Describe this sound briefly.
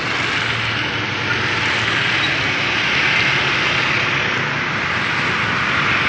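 Street traffic on a wet road.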